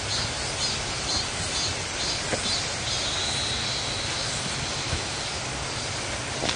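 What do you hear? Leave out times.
Steady outdoor forest ambience with occasional soft footsteps on a dirt trail.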